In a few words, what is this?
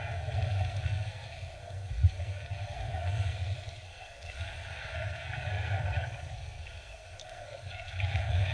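sea water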